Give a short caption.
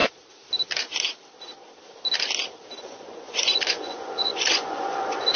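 High-speed electric train passing at speed.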